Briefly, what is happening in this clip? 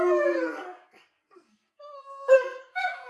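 Alaskan Malamutes howling in bouts: long notes that slide down in pitch, mixed with short yelping woos.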